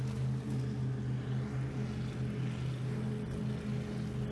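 Offshore racing powerboats running flat out across the water, their engines a loud, steady drone.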